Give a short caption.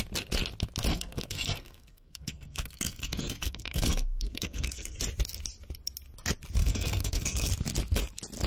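Pills being pushed out of plastic blister packs through the foil backing: an irregular run of sharp crackles, pops and tearing foil.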